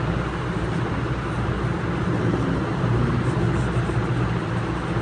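Steady low background hum and rumble with a faint hiss.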